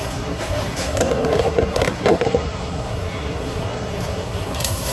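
Steady low room hum, with a few short knocks and rustles of handling about one to two and a half seconds in.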